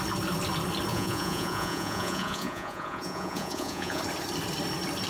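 Kitchen tap running steadily, the water splashing over a head of short wet hair and into the sink.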